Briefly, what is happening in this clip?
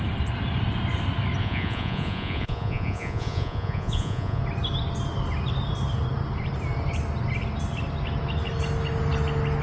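Outdoor morning ambience: birds chirping over a low steady rumble, the background changing abruptly a few times.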